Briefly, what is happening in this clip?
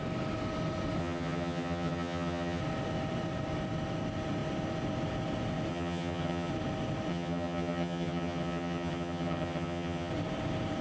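Helicopter cabin noise.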